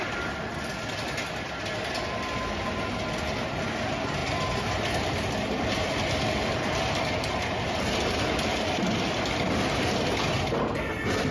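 Wooden pallet assembly line's chain conveyors and stacker running with a steady mechanical clatter. It grows louder in the second half, with a few louder knocks as a finished wooden pallet is fed into the stacker.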